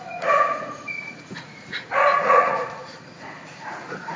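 Pit bull puppies barking in play: two short bouts of high barks, the second about two seconds in.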